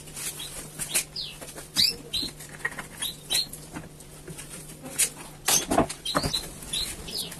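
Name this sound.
bird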